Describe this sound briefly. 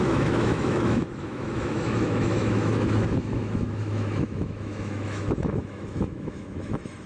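Twin-engine turboprop airliner climbing away overhead: a steady propeller drone that fades as the aircraft recedes.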